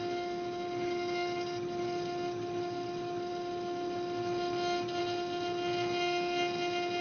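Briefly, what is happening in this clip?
CNC router spindle running steadily at high speed, a constant whine with overtones, as its small cutter carves a wooden cylinder turned on the rotary axis, with a hiss of cutting under it.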